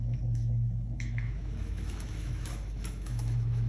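Scattered small clicks and taps from vital-signs equipment being handled and fitted on the patient, over a steady low hum.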